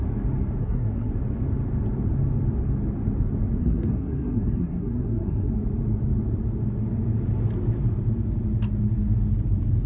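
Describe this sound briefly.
Steady low rumble of a car driving at road speed, mostly tyre and engine noise, heard from inside the cabin.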